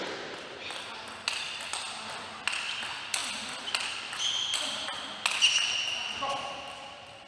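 A table tennis rally: the ball is struck by the paddles and bounces on the table in about a dozen sharp, ringing clicks, roughly two a second, with the hall's echo behind them. The rally stops near the end and the sound fades.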